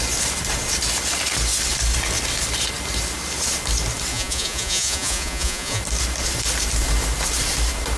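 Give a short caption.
A square sheet of origami paper being folded by hand, its corners brought to the centre and the creases pressed flat with the fingers. It makes faint, scattered rustling and scraping.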